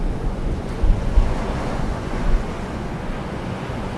Chesil Beach 2pm 11-05-14